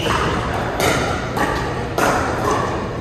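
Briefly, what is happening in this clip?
Pickleball paddles striking the plastic ball: a few sharp pops at irregular intervals, echoing in a large indoor hall, with voices faint underneath.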